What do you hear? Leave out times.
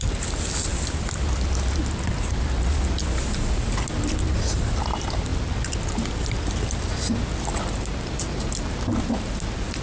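Close-up eating sounds of a person eating oily curry rice and goat head meat by hand: wet chewing and smacking, with sticky squelches and many short crackly clicks as the fingers mix and grab the food.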